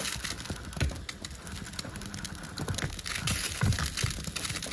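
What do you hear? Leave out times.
Egg frying in a pan beneath a red-hot metal moai, under an upturned glass cup: a steady fine crackle and popping of sizzling.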